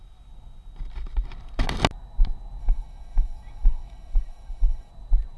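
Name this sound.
footsteps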